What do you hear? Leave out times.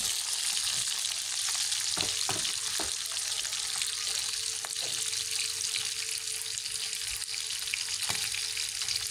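Whole small cá chốt catfish frying in hot oil in a pan, a steady sizzle for crisp frying. A few scattered clicks and pops sound over it, with a faint steady hum underneath.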